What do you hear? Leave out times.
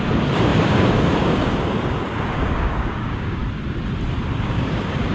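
Sea waves breaking and washing over a stony beach.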